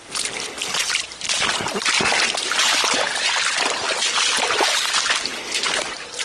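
Footsteps in boots wading and sloshing through shallow floodwater, an irregular run of splashes and crackles.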